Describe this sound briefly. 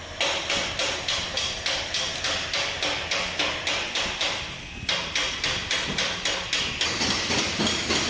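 Hand ratchet wrench clicking in rapid, even runs as bolts are worked loose during an engine teardown, with a few short breaks between runs.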